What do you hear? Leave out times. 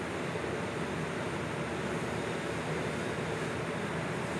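Steady industrial workshop noise: a continuous, even rumbling hiss of running machinery that does not change, with no distinct knocks or events.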